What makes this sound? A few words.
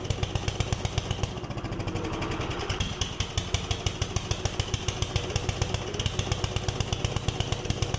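tractor engine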